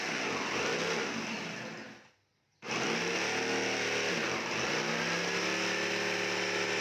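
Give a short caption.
Corded jigsaw running and cutting through a thin plywood sheet with a steady motor whine.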